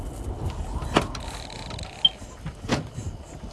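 Low steady rumble with a few sharp clicks scattered through it, the loudest just over half a second in.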